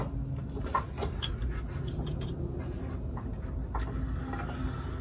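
Ryobi cordless drill turning slowly, boring a pilot hole into the Watts link stud for an extractor, with a low steady hum and scattered faint ticks of the bit on the steel.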